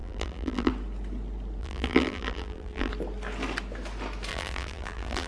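A plastic snack packet crinkling in someone's hands, in short irregular rustles, over a steady low hum.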